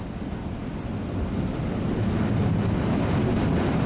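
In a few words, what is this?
ocean waves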